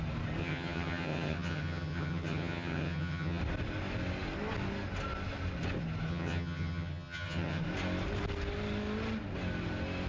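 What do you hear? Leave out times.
Ford Escort Mk2's 2.0-litre Pinto four-cylinder engine heard from inside the cabin, revving hard. Its pitch climbs and falls back again and again as the driver changes gear and lifts for corners.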